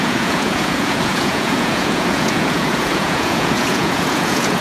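Ocean surf washing onto the beach: a steady rush of breaking waves.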